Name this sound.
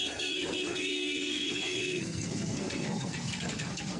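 vehicle horn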